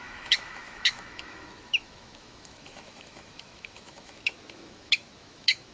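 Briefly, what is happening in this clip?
A chick pecking at the inside of its small eggshell while hatching.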